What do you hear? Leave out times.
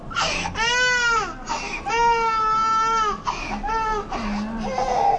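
An infant crying hard in a series of long wails, about four cries with short breaths between them, the first one falling in pitch as it trails off.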